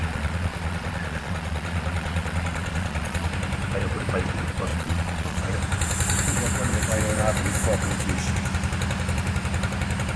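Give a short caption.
A steady low engine-like drone running throughout.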